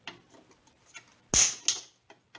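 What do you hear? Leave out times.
Flush cutters snipping plastic ridges off a radio's plastic housing.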